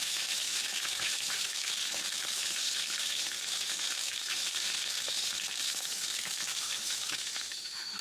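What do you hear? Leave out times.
Chicken pieces frying in hot oil in a pan, a dense, steady sizzle full of small crackles, with the chicken nearly cooked.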